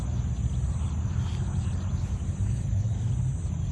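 Wind buffeting the microphone: an uneven low rumble that rises and falls in gusts, with a faint steady high hiss above it.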